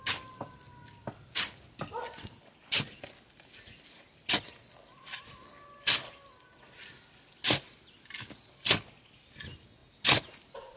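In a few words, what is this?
hand tool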